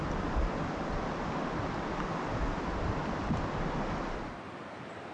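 Steady rush of water flowing over the falls, with wind rumbling on the microphone. A little over four seconds in, it drops to a quieter, thinner rush without the wind rumble.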